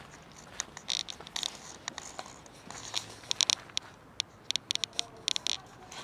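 Thin plastic food tray crinkling and clicking on gravel as cats feed from it, in irregular quick crackles that bunch together in the second half.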